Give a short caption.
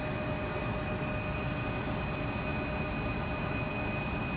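Helicopter in flight, heard from inside the cabin: a loud, steady engine and rotor drone with several constant high whining tones over it.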